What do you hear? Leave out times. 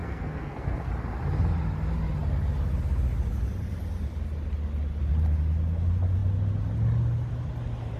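Brabus B40S-800, a tuned Mercedes-AMG S-Class twin-turbo V8, running by and accelerating away. The engine note climbs in pitch several times.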